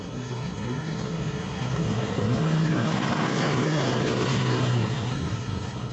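A motor vehicle engine running with a steady low hum, growing louder to a peak in the middle and then fading; the hum cuts off about five seconds in.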